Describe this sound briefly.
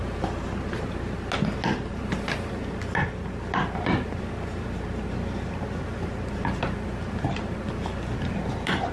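A large pit bull chewing a tough red rubber chew toy.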